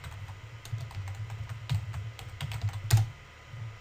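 Typing on a computer keyboard: a quick run of keystrokes, with one louder key strike a little after two and a half seconds in.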